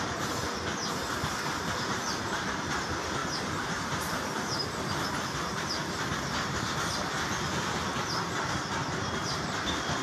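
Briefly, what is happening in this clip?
Long freight train of hopper wagons rolling past close by on a short steel girder bridge: a steady, loud rumble and clatter of wheels over the rails. Short, high-pitched wheel squeals come and go throughout.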